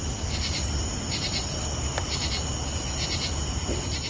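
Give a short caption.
Night insects, crickets.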